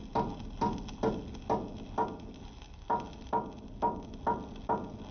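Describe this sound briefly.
Electric arc welding on a steel engine stand.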